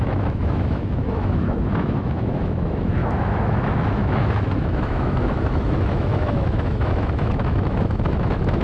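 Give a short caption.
Wind rushing over the camera microphone on a TVS Ntorq 125 scooter ridden at about 60 to 90 km/h, a loud steady rumble, with the scooter's engine running under it.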